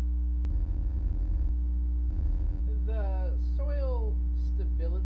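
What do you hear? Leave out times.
Loud steady electrical mains hum.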